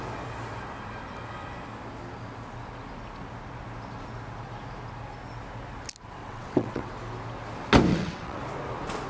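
A car bonnet is slammed shut about seven and a half seconds in: one loud thump with a short ring-out, after a smaller knock about a second before. A steady low hum runs underneath.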